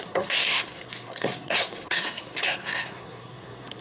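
Metal spoon scraping and clinking against a stainless steel mixing bowl as a thick rice stuffing is stirred. The scrapes come irregularly and die away in the last second.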